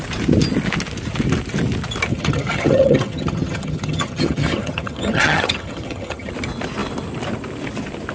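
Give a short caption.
A pair of harnessed donkeys walking and pulling a cart over gravel: a steady patter of hoofbeats and crunching gravel.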